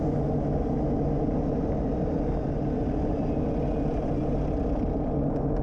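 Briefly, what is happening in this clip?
Segway Ninebot Max G30LP electric scooter riding along.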